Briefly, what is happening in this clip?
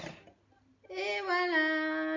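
Russell Hobbs electric hand mixer running.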